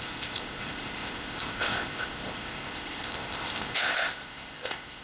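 Handling noises as a steel anode is taken out of a bucket of electrolysis solution: small clicks and rustles from gloved hands at the charger clamp, then a brief louder noise about three and a half seconds in as the anode comes up out of the water. A faint steady hum stops at about the same time.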